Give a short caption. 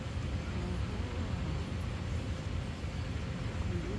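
A steady low rumble from a station escalator carrying the rider down to the platform.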